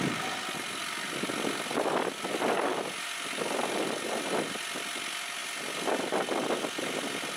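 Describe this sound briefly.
Kubota B7800 diesel compact tractor running steadily while its PTO-driven three-point-hitch post-hole auger turns in the ground.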